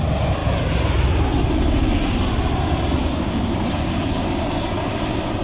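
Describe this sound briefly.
V-22 Osprey tiltrotor making a low pass overhead: the beat of its two big proprotors over the engine noise, growing louder as it approaches.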